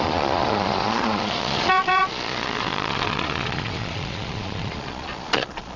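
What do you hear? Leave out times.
A car running in street traffic.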